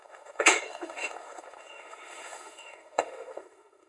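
A stew bubbling in an iron kadai (wok), with two sharp metal clanks from a metal lid, about half a second in and again about three seconds in, as it is set on the wok. The bubbling dies away near the end once the lid is on.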